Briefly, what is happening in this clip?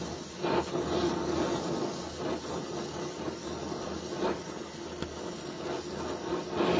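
Small gas welding torch (Donmet 132A micro) burning with a steady hissing flame as a pipe is welded.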